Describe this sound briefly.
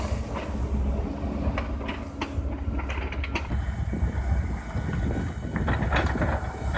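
Heavy wheeled military vehicles driving past at close range: a steady low engine rumble with repeated rattling and clanking. In the later part the source is a DANA 8x8 self-propelled howitzer rolling by.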